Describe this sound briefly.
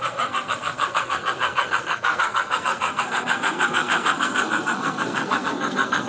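DCC sound decoder in a Bachmann OO-gauge model of an NER G5 0-4-4T steam tank locomotive, playing steam exhaust chuffs through the model's small onboard speaker as it runs. The chuffs keep an even rhythm, getting louder and softer in stretches.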